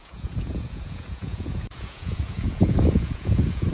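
Wind buffeting the microphone: an irregular low rumble that grows louder about halfway through.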